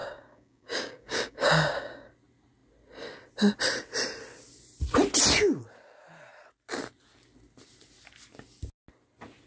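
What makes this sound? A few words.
sneeze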